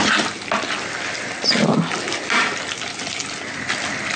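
A utensil stirring a wet spinach, egg and feta quiche filling in a clear bowl: soft squelching with a few sharp clicks against the bowl, the loudest about two and a half seconds in.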